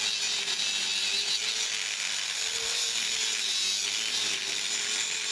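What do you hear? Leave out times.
Angle grinder with a cutting disc cutting through the metal shell of an inverter air-conditioner compressor, a steady motor whine over a hiss of grinding.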